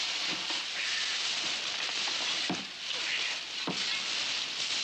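Leafy branches and bushes rustling and being pushed aside, with irregular sharp cracks of snapping twigs, as men and a horse force their way through dense brush.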